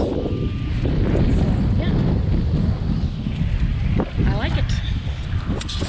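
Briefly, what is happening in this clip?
Wind buffeting the microphone, a steady low rumble with some scattered knocks.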